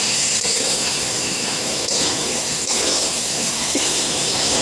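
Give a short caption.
Metal spatula stirring and tossing chilli paneer in a hot kadai. The steady sizzle of frying is broken by a few sharp clacks, spaced irregularly, where the spatula strikes the pan.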